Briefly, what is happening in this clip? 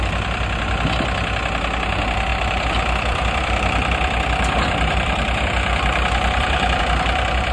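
Farmtrac 45 tractor's diesel engine running with a steady clatter while it moves its loaded trailer into position, with a few sharp knocks.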